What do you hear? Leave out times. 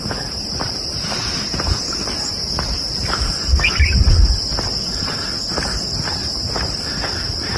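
Insects keep up a steady high-pitched drone in hillside trees and scrub.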